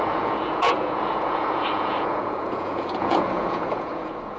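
Engine and road noise of a slow-moving vehicle heard from inside its cab, a steady hum that eases a little near the end, with two short knocks about half a second in and about three seconds in.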